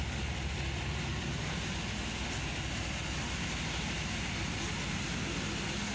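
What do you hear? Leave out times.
Steady low engine drone from a train standing at the platform.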